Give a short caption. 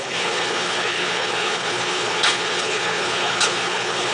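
Crinkling and handling of a paper microwave-popcorn bag.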